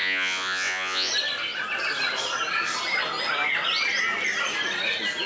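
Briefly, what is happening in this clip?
White-rumped shamas singing in a contest: many birds at once in a dense, unbroken tangle of quick whistles, glides and harsh chattering notes.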